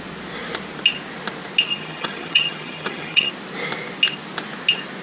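Push buttons on a Dynamite Passport Ultra P2 battery charger clicking, with about six presses under a second apart, each answered by a short high beep as the program menu is stepped through.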